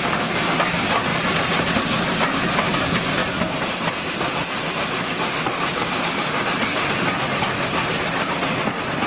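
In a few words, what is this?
steam train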